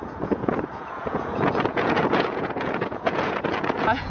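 Wind buffeting the microphone in a moving car, a steady rushing noise with fluttering gusts over the car's road noise.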